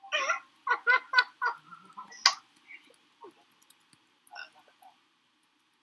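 A man laughing in short, rhythmic bursts of about four a second, broken by a sharp click about two and a half seconds in.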